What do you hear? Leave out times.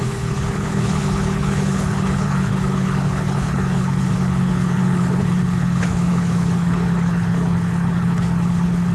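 Factory Five GTM's mid-mounted Corvette Z06 V8 heard from inside the cabin while driving.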